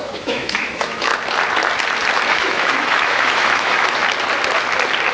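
Audience applause: scattered claps at first, thickening into steady clapping about one and a half seconds in.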